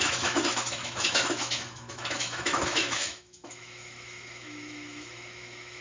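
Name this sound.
running water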